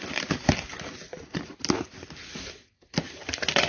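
Toy packaging being handled and opened: irregular crinkling and rustling with light clicks and knocks, pausing briefly about three seconds in.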